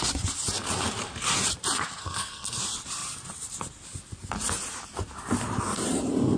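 Paper-airplane fold of A5 copy paper being creased by hand against a tabletop: irregular rustling and rubbing as fingertips press and smooth along the folds, with a few short sharp clicks.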